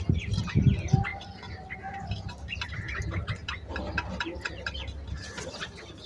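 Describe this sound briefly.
A flock of house crows feeding from clay bowls of grain: many small pecking clicks.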